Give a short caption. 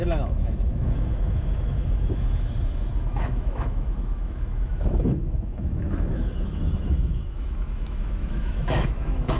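Steady low engine and road rumble heard from inside a moving car's cabin in city traffic, with voices in the background.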